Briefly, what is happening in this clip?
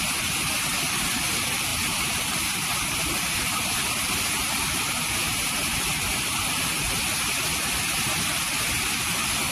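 Mountain stream water cascading over boulders in a small waterfall: a steady, even rush of falling water.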